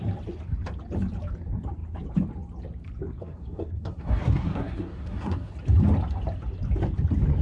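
Choppy bay water lapping and slapping against a small boat's hull: irregular splashes over a low rumble, getting louder in the last couple of seconds.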